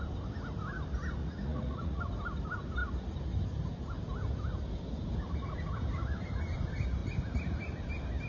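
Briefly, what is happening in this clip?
Birds calling in repeated runs of short, chattering notes, over a steady high hiss and a low background rumble.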